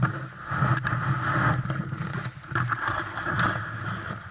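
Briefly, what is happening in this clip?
Polaris Indy Sport 340 snowmobile's two-stroke engine running at idle, mixed with knocks and rubbing from the action camera being handled.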